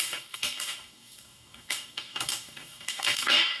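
Scattered light clicks and rustles of a phone charger and its cable being handled at a leather handbag, with a denser cluster of handling noise near the end.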